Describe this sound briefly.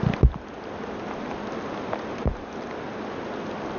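Steady rain falling and dripping through moss-covered forest branches, an even hiss with now and then a louder single drop.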